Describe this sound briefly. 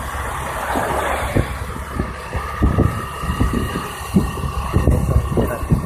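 Wind buffeting a moving microphone over road and traffic noise, with a faint steady whine throughout.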